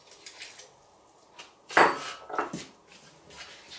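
Kitchenware knocking: a ceramic mug and a metal spoon against a plastic mixing bowl and the countertop as hot salted water is poured into flour and stirred in. There are a few light clicks, then the loudest clatter about two seconds in with two or three smaller knocks after it, and more light clicks near the end.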